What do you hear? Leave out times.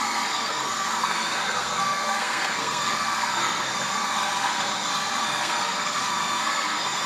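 Vertical slow juicer's motor running steadily, an even whirring hum as it presses pineapple.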